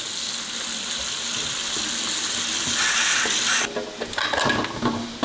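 Diced vegetables (carrot, green beans, bell pepper and onion) sizzling as they fry in an aluminium pot while being stirred with a spatula. The steady hiss stops abruptly about three and a half seconds in.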